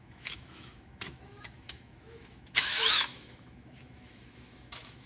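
A cordless drill/driver runs once, for about half a second about two and a half seconds in, its motor whine rising in pitch as it backs a small screw out of a plastic RC truck chassis. Faint clicks of handling come before it.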